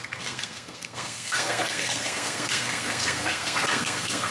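Kitchen tap turned on about one and a half seconds in, water running steadily, with a few light clinks over it.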